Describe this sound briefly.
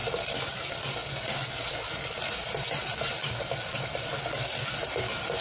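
Spice paste of onion, garlic, lemongrass, galangal and ginger frying in hot oil in a stainless steel pot, stirred with a spatula that scrapes and knocks against the pot.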